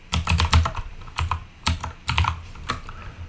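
Typing on a computer keyboard: irregular runs of keystrokes with short pauses between them.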